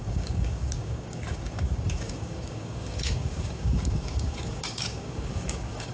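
Light plastic clicks and rattles of a Lego brick rifle model being turned over in the hands, about nine scattered sharp clicks over a low rumble of handling noise.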